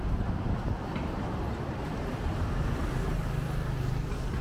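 Street traffic: vehicle engines running close by, with a steady low engine hum that grows stronger in the last second and a half.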